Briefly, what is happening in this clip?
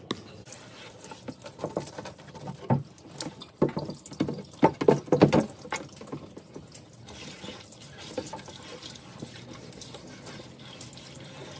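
Water from a hose running and dripping onto a wooden mokulito plate, with irregular drips and splashes.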